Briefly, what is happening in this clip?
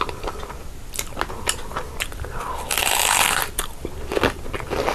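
Close-up chewing and wet mouth sounds of a person eating mutton curry and rice by hand.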